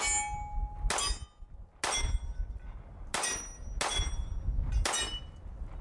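Seven shots from a Springfield Armory Emissary 1911 in .45 ACP, loaded with Fiocchi 230-grain jacketed hollow points, fired at a steady pace of about one a second. A clear ringing tone hangs on for about a second after the first shot.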